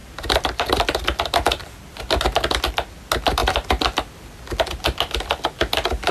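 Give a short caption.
Typing on a membrane keyboard with round retro typewriter-style keycaps.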